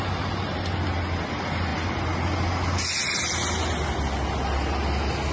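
City street traffic, a bus and cars passing, with a steady low rumble and a short burst of hiss about halfway through.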